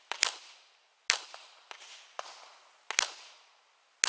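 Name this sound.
pistol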